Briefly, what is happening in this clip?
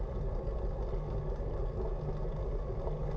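Wind rushing over a bike-mounted action camera's microphone, with a steady hum from a track bike's tyres and fixed-gear drivetrain running on the wooden velodrome boards.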